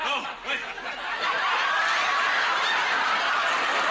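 Studio audience laughing: scattered chuckles at first, swelling about one and a half seconds in into loud, full laughter from the whole crowd.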